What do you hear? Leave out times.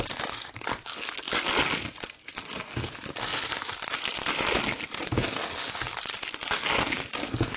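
Foil trading-card pack wrappers crinkling, crackling and tearing as packs are handled and ripped open.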